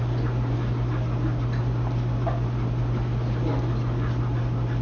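Wooden spoon stirring thickening custard in a metal saucepan as it nears the boil, with faint scrapes, taps and blips over a steady low hum.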